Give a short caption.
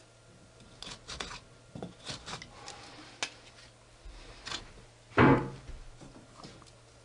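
Utility knife scraping and picking at dried insulation foam in the chinking between logs: an irregular run of small scrapes and clicks.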